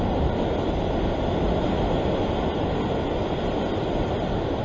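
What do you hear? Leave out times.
A steady rush of wind buffeting the microphone, mixed with surf washing over the rocks, rising and falling a little without any distinct events.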